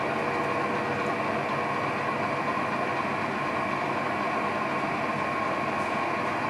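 Steady machine hum with several steady tones, unchanging throughout, with no distinct knocks or clicks.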